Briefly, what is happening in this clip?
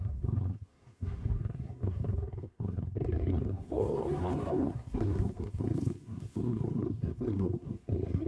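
A group of lions growling over food, a deep, rough, nearly continuous growl with short breaks.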